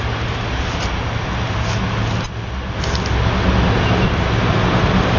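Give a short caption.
Four-engine Lockheed C-130H Hercules turboprops (Allison T56) running on the ground with a steady low propeller hum, over the hiss of heavy rain.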